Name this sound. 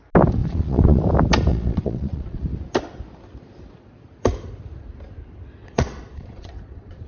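strikes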